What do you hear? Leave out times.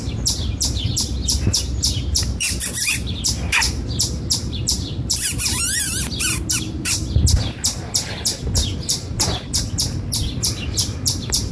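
A chipmunk's chip alarm call.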